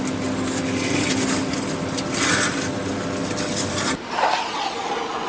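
Blue painter's tape being peeled off along a freshly caulked shower corner: faint tearing and rubbing, with a stronger rip about two seconds in.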